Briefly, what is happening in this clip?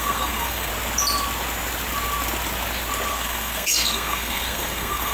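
Hill partridge (puyuh gonggong) calling.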